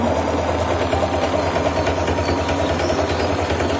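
Singer Promise electric sewing machine running steadily at speed, its needle stitching a zigzag stitch in fast, even strokes.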